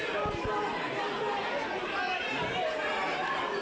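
Fight crowd chatter: a steady hubbub of many voices talking over one another around the ring.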